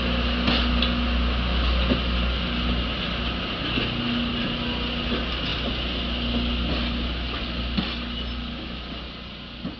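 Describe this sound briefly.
Railway passenger coaches rolling past at low speed: a steady rumble of steel wheels on rail.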